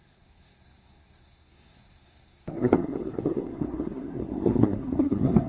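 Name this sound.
thunder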